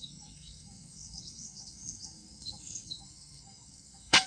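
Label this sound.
rifle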